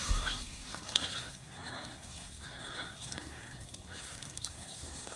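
Water poured from a large plastic water jug onto dry soil around melon plants, faint trickling and dripping with a few small ticks.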